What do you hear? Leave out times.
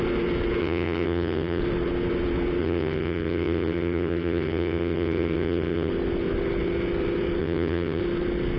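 Yamaha RXZ two-stroke single-cylinder engine running at a steady cruise under way.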